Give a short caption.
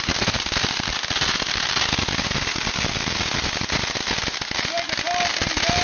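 Consumer fireworks: a few scattered sharp bangs.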